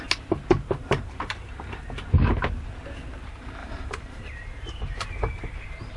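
Scattered metal clicks and knocks as a Suzuki RG500 cylinder barrel is rocked and eased up its studs, stuck on the locating dowels at the base. A heavier knock comes about two seconds in.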